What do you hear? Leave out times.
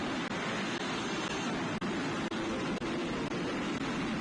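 Loud, steady din of a pachinko parlour.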